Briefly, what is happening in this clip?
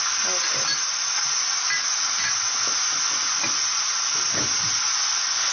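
A pot of stewed beans sizzling steadily on the stove, with a metal spoon stirring and now and then clicking against the pot.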